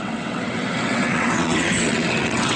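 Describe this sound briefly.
Simson two-stroke mopeds and Schwalbe scooters buzzing past one after another.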